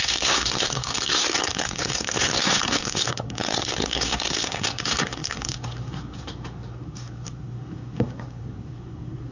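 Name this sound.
plastic wrapper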